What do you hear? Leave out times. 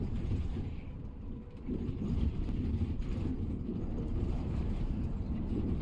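Inside a moving coach bus.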